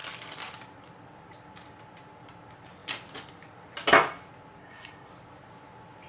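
Gloved hands handling a block of butter in a pile of flour on a work surface: faint rustles and small clicks, then a single short thump about four seconds in, as the butter goes down into the flour.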